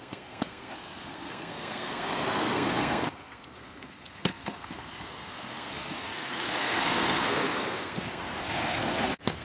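Small waves breaking and washing up the shore, the surf swelling louder and fading away twice, with wind buffeting the microphone. The sound breaks off abruptly about three seconds in and again near the end.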